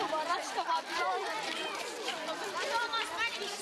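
Several boys' voices talking over one another in unclear chatter.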